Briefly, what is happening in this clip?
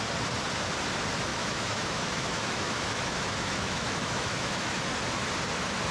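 Rushing water of a cascading mountain stream over rock: a steady, even rush.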